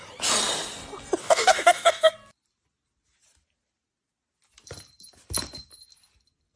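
A person blows a long puff of air, then laughs in five or six short, high bursts. A couple of brief soft knocks follow about four and a half to five and a half seconds in.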